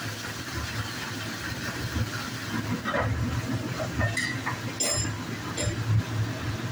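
Onion tadka sizzling in a steel kadhai over a high flame: a steady hiss with a low rumble. From about three seconds in come a few metallic clinks and scrapes of a steel spatula against the pan.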